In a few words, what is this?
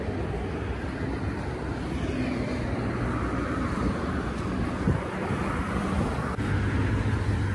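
road traffic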